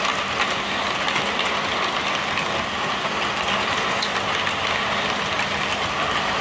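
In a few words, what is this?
model train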